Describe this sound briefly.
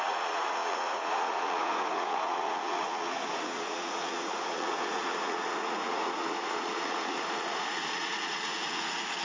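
Cessna 208 Caravan's single turboprop engine running at taxi power: a loud, steady propeller buzz with a high turbine whine over it.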